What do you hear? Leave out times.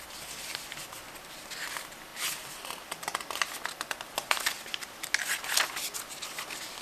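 Paper rustling and crinkling as the pages of a printed booklet are handled: a fold-out page is folded in and the pages turned.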